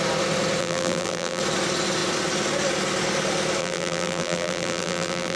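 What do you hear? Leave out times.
Crane truck's engine running steadily at a constant speed, a continuous even engine drone with no change in pitch.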